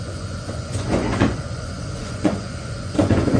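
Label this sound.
kitchen knocks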